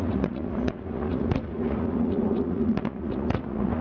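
Fireworks shells bursting in a string of sharp bangs, about five of them loud and several smaller, over a steady low tone.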